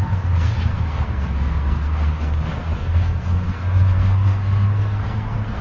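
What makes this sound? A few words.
footsteps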